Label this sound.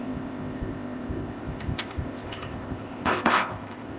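machinery hum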